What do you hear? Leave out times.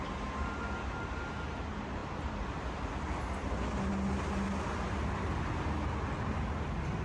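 Steady rumble and hiss of station ambience on a subway platform.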